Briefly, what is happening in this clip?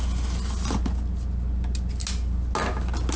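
Cardboard shipping box being opened by hand over a steady low hum.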